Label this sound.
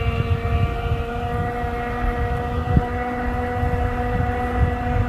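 electric motor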